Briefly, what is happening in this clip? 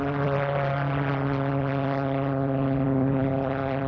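Pulse jet engine of a radio-controlled delta-wing model jet running flat out in flight, with no throttle: a loud, steady, deep drone.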